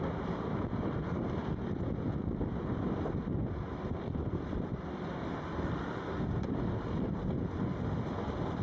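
Large Volvo wheel loader's diesel engine running as it backs away and turns, mixed with other heavy diesel machinery in a steady din. Wind buffets the microphone.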